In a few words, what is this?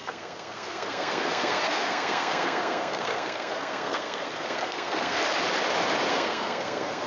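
sea waves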